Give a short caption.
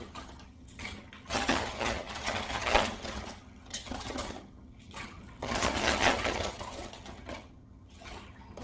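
Handfuls of large short-cut dry pasta rattling and clattering as they are scooped out of the packet, with the plastic bag crinkling, in about four bouts.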